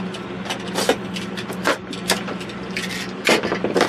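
A small cardboard mailer box being handled and opened, with a few sharp clicks and taps. The two loudest come just under two and about three and a half seconds in, over a faint steady low hum.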